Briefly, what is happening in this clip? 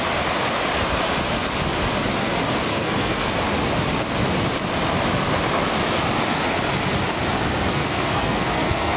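Surf breaking on a beach: a steady, unbroken rush of wave noise, with wind blowing on the microphone.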